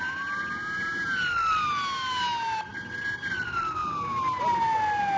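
Motorcade escort sirens from police motorcycles wailing. Two tones rise and fall slowly, each sweep lasting a couple of seconds, and they overlap out of step.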